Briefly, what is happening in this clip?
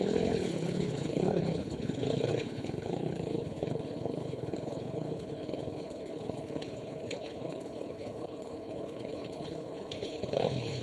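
Dirt bike engine heard from on the bike, running steadily.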